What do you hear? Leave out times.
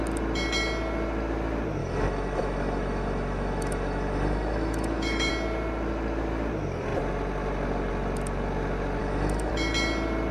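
Recorded truck engine sound playing in a loop.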